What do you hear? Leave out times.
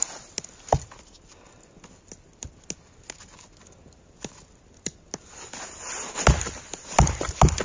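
Hatchet splitting small firewood into kindling on a log: sharp wooden chops and splitting cracks, coming in several bursts of strikes with pauses between.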